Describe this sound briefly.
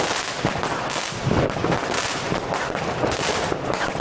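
Weco Impact firework cake (battery) firing a dense, continuous run of shots and bangs, one after another.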